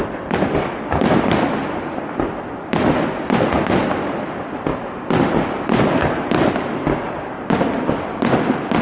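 Aerial firework shells bursting in a rapid, uneven series of sharp bangs, about two a second, each one trailing off in echo.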